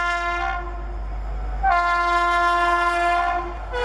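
Electric locomotive's air horn on an approaching Indian Railways passenger train, sounding in long, steady blasts: one cuts off under a second in, another runs from about two seconds to three and a half, and a fresh blast on a different note starts near the end.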